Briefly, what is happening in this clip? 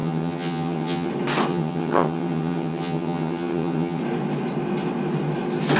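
Tools and small hardware clinking and tapping as they are handled on a wooden workbench: scattered sharp knocks.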